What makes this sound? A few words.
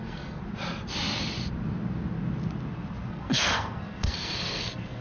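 breathing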